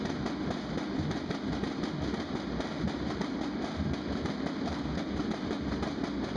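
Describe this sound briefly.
A group of marching snare drums played with sticks in a fast, unbroken cadence of dense strokes, close to a continuous roll.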